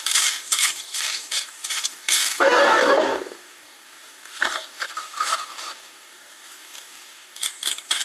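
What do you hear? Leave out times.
Stony, gravelly soil being scraped and dug by hand and with a wooden board, small stones clicking and clinking against each other in quick clusters, with quieter pauses between.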